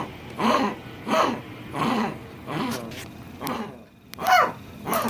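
Small dog making a series of short, pitched growling grumbles, about one every 0.7 seconds. About four and a half seconds in comes a louder, quickly rising cry.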